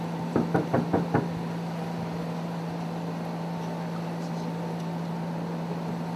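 About five quick knocks on a motel room door, starting about half a second in, over a steady low hum.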